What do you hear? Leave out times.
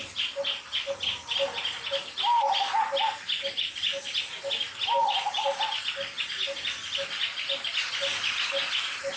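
Woodland insect and bird ambience.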